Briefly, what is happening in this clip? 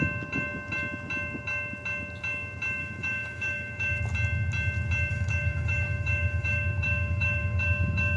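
Railroad crossing bell ringing steadily at a regular beat.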